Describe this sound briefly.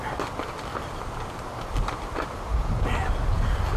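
A paper envelope being slit open with a knife and handled.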